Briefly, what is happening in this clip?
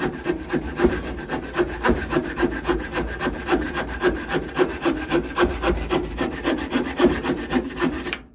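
Folding saw blade of a Victorinox pocketknife cutting through a dry branch held in a vise.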